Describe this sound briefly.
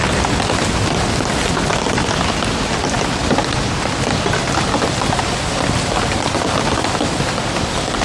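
Rain falling steadily, with many sharp, irregular drop hits.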